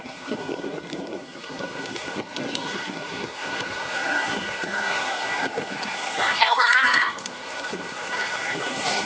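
Spectators' voices calling out at the trackside, overlapping, with one loud high-pitched shout held for just under a second about six and a half seconds in.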